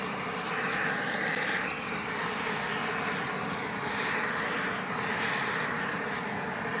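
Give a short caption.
Propane weed torch burning at full blast into a cast iron skillet: a steady, loud roar.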